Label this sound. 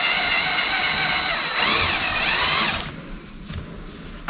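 drill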